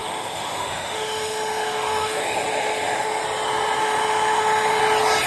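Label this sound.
hair dryer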